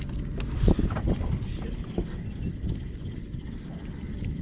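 Wind buffeting the microphone, a steady low rumble, with a few sharp clicks and knocks in the first second or so.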